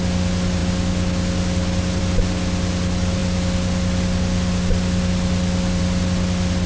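Steady low electrical hum with a faint higher tone over a light hiss, the background noise of an old tape transfer. A short click comes near the start, then two more about two and a half seconds apart.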